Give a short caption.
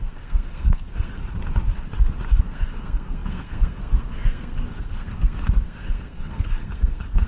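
Mountain bike being ridden over rough trail: irregular knocks and rattles from the bike jolting over bumps, with rolling tyre noise underneath.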